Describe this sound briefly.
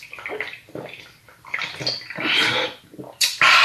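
A man gulping a drink from a tall can, a run of swallows and sloshing sips.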